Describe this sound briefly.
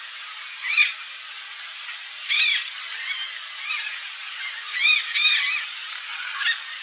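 Birds calling.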